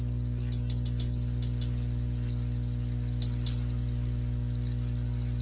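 Steady low electrical mains hum with a faint hiss, and a few faint clicks in small clusters about one second and three seconds in.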